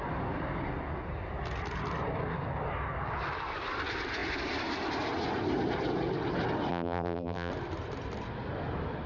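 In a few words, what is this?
jet aircraft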